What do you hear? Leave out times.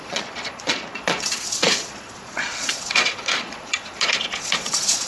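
High-tensile fence wire being handled and twisted by hand.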